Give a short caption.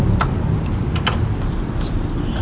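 Scattered light metallic clicks and clinks of a screwdriver working against a Honda CB150R front brake caliper as it pries between the pads, over a steady low background rumble.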